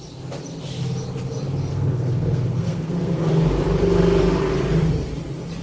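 A motor vehicle's engine passing by, growing louder to a peak about three and a half seconds in, then fading away.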